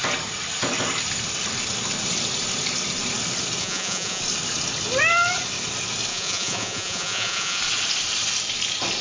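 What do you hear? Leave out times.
Shower-hose water spraying over a wet long-haired cat in a grooming tub.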